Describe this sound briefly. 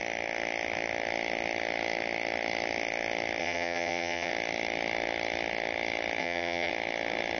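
TIG welding arc on aluminium pipe, a steady buzzing hum.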